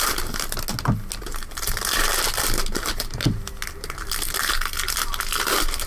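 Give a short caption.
2019-20 Panini Prizm cello pack wrappers being torn open and crinkled by hand: an irregular run of rips and plastic rustles.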